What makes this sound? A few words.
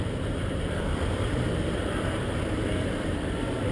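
ambient rumble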